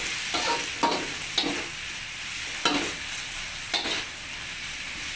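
Tomato and red bell pepper sizzling in oil in an aluminium wok, with a metal spatula scraping and clinking against the wok at irregular intervals, roughly once a second, as it is stir-fried.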